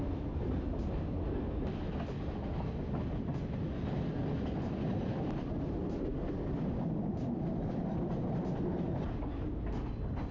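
Sri Lanka Railways Class S14 diesel multiple unit running along the track, heard from an open carriage door: a loud, steady rumble of wheels on rail with wind, broken by the clickety-clack of the wheels passing over rail joints several times.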